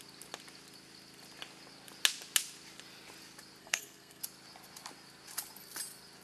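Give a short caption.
Steady high-pitched insect drone from the forest, with scattered sharp clicks and knocks from the crocodile and tools being handled.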